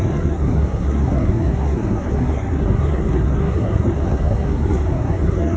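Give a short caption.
Tour motor coach cruising at highway speed, heard from inside the cabin: a steady, loud low drone of engine and road noise.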